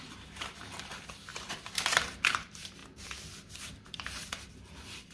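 A sheet of paper rustling and crinkling under the fingers as folded layers are tucked into a pocket and the fold is pressed flat by hand. Short, scattered scratches, loudest a little after one and a half seconds in.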